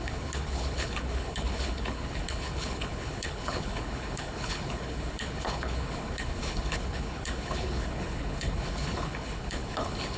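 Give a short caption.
Detent clicks of a motorcycle rear shock absorber's compression adjuster screw being turned with a screwdriver.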